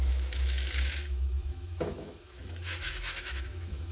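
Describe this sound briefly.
Dry samp (crushed maize kernels) poured from a cup into a plastic bowl.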